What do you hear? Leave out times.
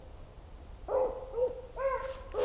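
A pack of beagles baying while running a rabbit.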